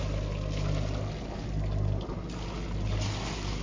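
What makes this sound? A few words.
wind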